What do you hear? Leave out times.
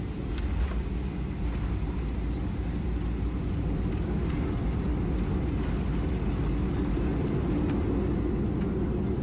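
Boeing 737-400 cabin noise: a loud, steady rush of its CFM56 jet engines and airflow, heard from inside the cabin.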